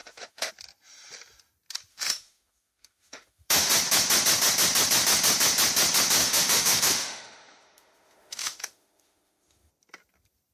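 Saiga 12 short-barrelled 12-gauge shotgun fired in one rapid unbroken string of shots, about seven a second for three and a half seconds, starting about three and a half seconds in and emptying a drum magazine. Before the string come sharp metallic clicks and clacks of the drum being fitted and the gun handled, and a few handling clicks follow it.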